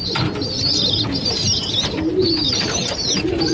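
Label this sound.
pigeon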